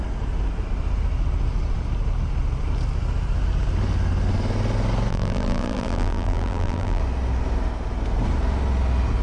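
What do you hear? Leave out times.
Motorcycle engine running under way, with heavy wind noise over the microphone.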